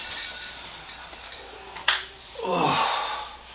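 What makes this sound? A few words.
person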